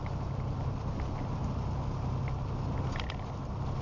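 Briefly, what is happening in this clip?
Inside a semi-truck cab at highway speed: steady low engine drone and road rumble.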